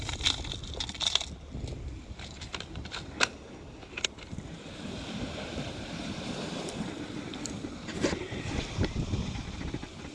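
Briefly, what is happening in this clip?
Plastic lure box and hard-bodied lures clicking and rattling as they are handled.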